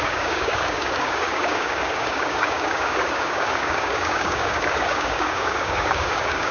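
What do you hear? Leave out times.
Shallow stream flowing over stones and pebbles: a steady rush of running water.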